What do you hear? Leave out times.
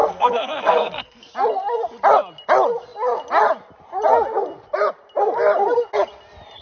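Leashed hunting hounds baying at a downed mountain lion.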